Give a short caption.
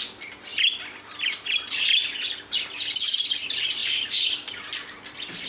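A flock of caged budgerigars chirping and warbling, a dense stream of quick high chirps with a couple of brief lulls.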